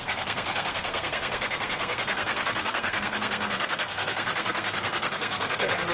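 Radio static from a ghost-hunting spirit box sweeping through stations: a steady hiss chopped into fast, even pulses, with a brief pitched snatch about two and a half seconds in.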